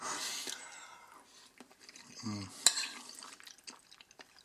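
A metal fork stirring and scooping creamy macaroni on a ceramic plate: soft wet squishes and small clicks, with one sharp clink of the fork on the plate about three seconds in. There is a short low hum of voice just before it.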